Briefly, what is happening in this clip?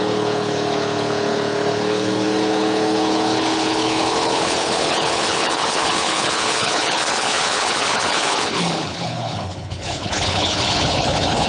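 Whipple-supercharged Mercury 525 big-block marine V8 running under load on an engine dyno.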